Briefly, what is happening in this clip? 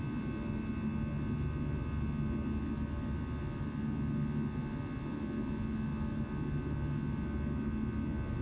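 Jet airliner's turbofan engines heard from inside the cabin while climbing after takeoff: a steady low drone with a faint hum of several steady tones above it.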